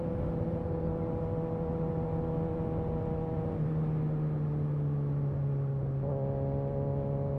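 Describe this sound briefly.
Kawasaki ZX-6R's inline-four engine running at steady cruising revs under way.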